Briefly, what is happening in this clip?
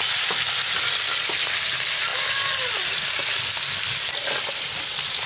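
Pieces of marinated rohu fish frying in hot oil in a pan.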